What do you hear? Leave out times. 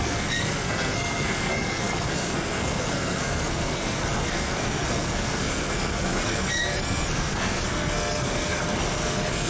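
Korail series 3000 electric subway train running at speed, heard from inside the car: a steady low rumble of wheels and running gear with a faint steady whine, and scattered sharp clacks from the track.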